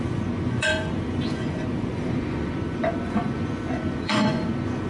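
Metal build plate being knocked into place on the 3D printer's bed: two sharp metallic clinks about three and a half seconds apart, the second louder, with a few light taps between, over a low steady hum.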